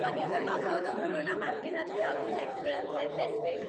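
Many people talking at once: a steady babble of overlapping voices in a large, echoing hall.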